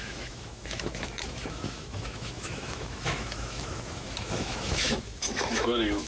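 Shop room tone: a steady low hum with a few scattered small clicks and knocks, and a man's voice calling out right at the end.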